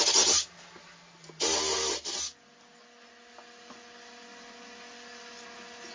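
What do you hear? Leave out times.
Cordless drill running in two short bursts.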